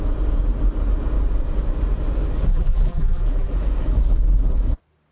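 Road and engine noise inside the cabin of a lowered Daihatsu Atrai kei van on the move: a loud, dense low rumble with clunks from the stiff, bottoming suspension. It cuts off suddenly about four and a half seconds in.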